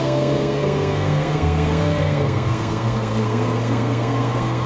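Toyota MR2 Spyder's 1ZZ 1.8-litre four-cylinder engine droning steadily as the car drives past, its note dropping in pitch about halfway through and then holding lower.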